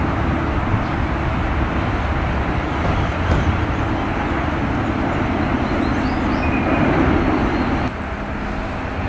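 Steady low engine rumble in the open air, with a few faint high chirps in the middle; the rumble drops a little, suddenly, about seven and a half seconds in.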